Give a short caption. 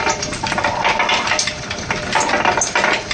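Table-top wet grinder running, its stone rollers turning in the drum and grinding soaked millets, brown rice and urad dal into dosa batter.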